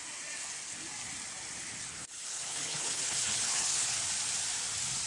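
Steady high hiss that cuts off sharply about two seconds in and comes back louder, with a low steady hum joining near the end.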